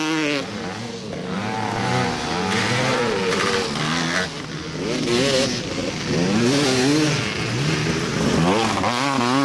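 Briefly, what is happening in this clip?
Several motocross bikes racing, their engines revving up and down as the riders accelerate along the track.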